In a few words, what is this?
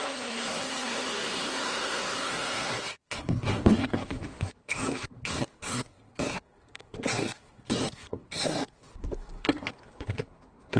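cordless drill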